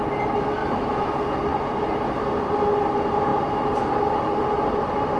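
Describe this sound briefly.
Onboard running sound of a JR East E233 series motor car.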